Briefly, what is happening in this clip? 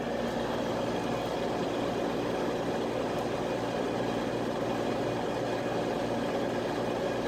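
Central air conditioner outdoor condensing units running: a steady compressor hum under the whoosh of the condenser fan.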